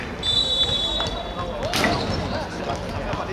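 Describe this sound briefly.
Players calling out during a small-sided football game on an outdoor hard court.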